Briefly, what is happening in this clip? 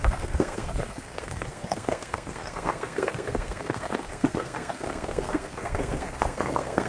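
Rain falling: a steady, dense patter of drops on wet ground and surfaces.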